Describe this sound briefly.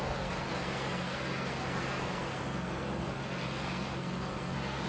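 Steady low machinery drone of a Murasame-class destroyer under way and passing close, two constant hums with a throbbing underneath, over an even hiss.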